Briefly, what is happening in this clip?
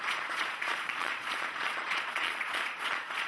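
The last held chord of the choir dies away.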